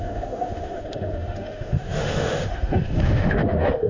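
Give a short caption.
Scuba diver breathing through a regulator underwater.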